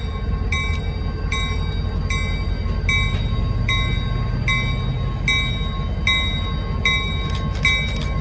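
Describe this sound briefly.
Diesel locomotive departing with passenger coaches.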